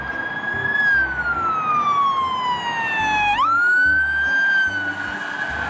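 Police car siren wailing: a long slowly falling tone that sweeps quickly back up about three seconds in, holds high, and begins to fall again near the end.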